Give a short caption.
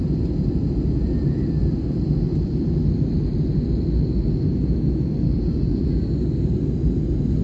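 Steady low rumble of jet engine and airflow noise inside the cabin of an Airbus A321 on approach, with a faint steady high whine above it.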